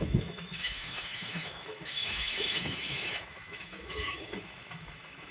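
Passenger train wheels squealing against the rails as the train rounds a tight curve on a viaduct. The squeal comes in several long, high-pitched stretches of a second or so, then dies down to a quieter running sound near the end.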